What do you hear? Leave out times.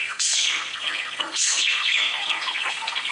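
Pet budgerigars (budgies) chirping and warbling without a break, a dense chatter of short calls with frequent sharp, higher chirps standing out.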